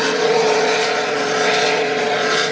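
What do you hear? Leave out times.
Racing powerboat engines running at high revs.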